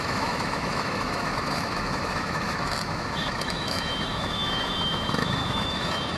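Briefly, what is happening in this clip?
Many Vespa scooter engines idling together in a dense crowd, a loud steady mass of engine noise.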